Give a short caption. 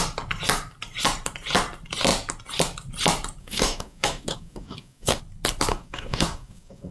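A deck of oracle cards being shuffled hand to hand.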